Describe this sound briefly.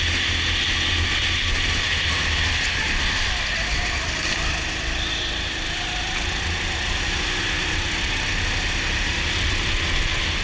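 Go-kart engine heard from the driver's seat, running hard through a lap, its pitch climbing several times as it accelerates out of the corners and dropping back into them.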